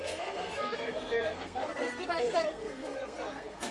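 People talking, several voices going at once.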